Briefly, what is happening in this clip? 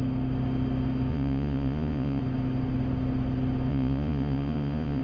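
Rotorway kit helicopter in flight, heard from inside the cockpit: the engine and rotors make a steady, unchanging drone with a strong low hum.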